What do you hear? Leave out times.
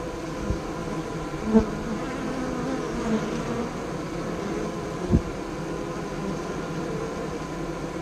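Honey bees buzzing close by at a hive entrance, the pitch of the buzz rising and falling as single bees fly past, over a steady hum. A few sharp taps cut through it.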